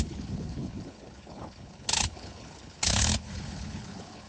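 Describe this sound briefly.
Gnome Monosoupape nine-cylinder rotary engine running on the ground.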